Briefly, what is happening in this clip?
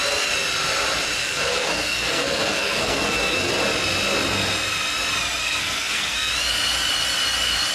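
Cordless drill spinning a foam scrub pad over a car's painted fiberglass fender. The motor whines steadily, its pitch wavering as the pad is pressed and moved, with a rubbing scrub underneath.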